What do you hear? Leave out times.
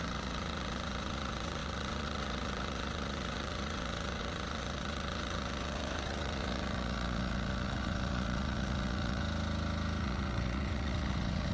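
Diesel generator engine on a hybrid robotic platform running steadily, charging the platform's battery.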